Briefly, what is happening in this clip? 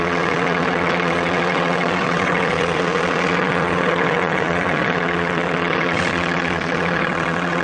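A John Deere compact tractor's diesel engine running steadily.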